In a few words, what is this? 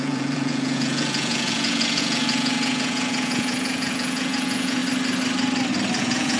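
bus engine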